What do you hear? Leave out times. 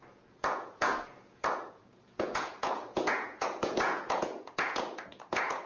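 A slow clap.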